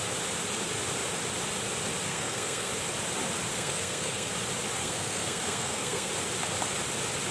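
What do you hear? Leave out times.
Small waterfall pouring over a rock ledge into a river pool: a steady rush of falling water.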